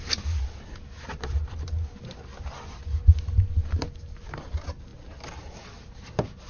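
Cardboard shipping-box flaps being pulled open and folded back, with rubbing and scraping of cardboard on cardboard, scattered sharp clicks, and a few dull knocks around the middle.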